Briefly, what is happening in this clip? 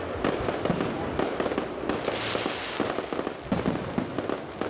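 Fireworks display: a dense, rapid barrage of bangs and crackles from bursting aerial shells and rising stars.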